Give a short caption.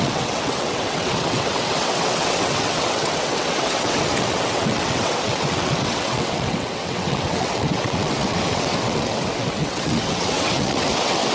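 Wind-driven waves breaking and washing over a rocky lake shore in a steady rush, with strong wind buffeting the microphone.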